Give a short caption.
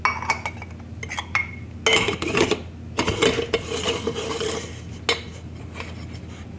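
Water poured from a glass jar into the stainless steel base of a moka pot, the pitch of the filling rising as the base fills.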